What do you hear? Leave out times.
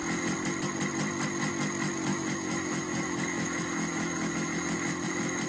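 MZ ETZ 150's single-cylinder two-stroke engine idling steadily.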